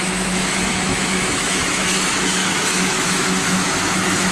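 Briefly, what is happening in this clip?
Heat-pump mesh-belt dryer running: a steady machine hum with a constant low tone over an even rush of fan air.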